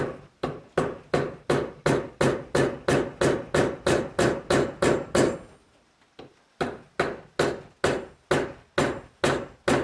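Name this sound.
hammer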